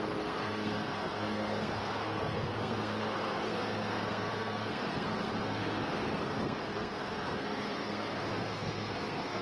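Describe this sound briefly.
Twin-engine turboprop's engines and propellers running at high power, a loud, steady drone with a low propeller hum, as the plane begins its takeoff roll and pulls away.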